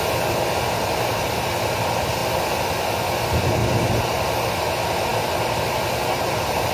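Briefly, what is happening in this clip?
Steady mechanical drone of nearby machinery: an even rushing noise over a low hum, with no breaks.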